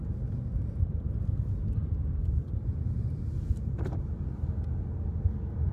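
Steady low rumble of a car driving, heard from inside the cabin: engine and road noise with no speech.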